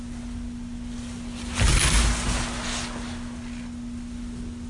cortina de baño abriendo y cerrando
Cortina de baño vieja.